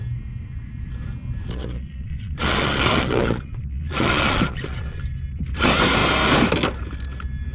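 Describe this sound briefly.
Traxxas TRX4 RC crawler's electric motor and geared drivetrain whirring in several bursts of throttle, the tyres scrabbling on rock. The truck is hung up on its rock slider and can't climb.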